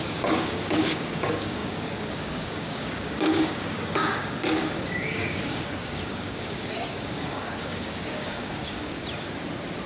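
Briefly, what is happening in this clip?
A series of sharp taps and knocks from a peacock's feet stepping on a corrugated cement roof sheet.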